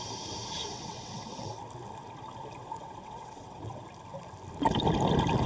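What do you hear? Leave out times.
Scuba diver breathing through a regulator underwater.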